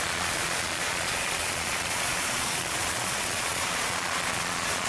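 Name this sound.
fountain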